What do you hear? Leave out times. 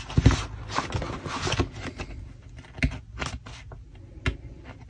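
Sticker sheets being handled and letter stickers peeled off their backing: short, irregular papery rasps and rustles with small clicks.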